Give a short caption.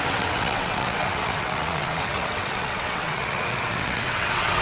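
A motor vehicle passing by.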